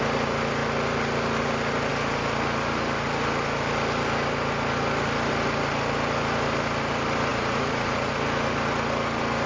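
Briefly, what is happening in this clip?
Small 6.5 hp engine running steadily and loudly, driving a portable chain-hammer rock crusher that is pulverizing quartz into powder.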